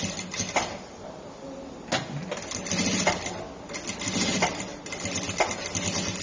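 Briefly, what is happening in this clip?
Industrial single-needle lockstitch sewing machine stitching piping onto fabric in short stop-start runs, with sharp clicks between the runs.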